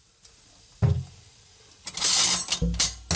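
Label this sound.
ice in glass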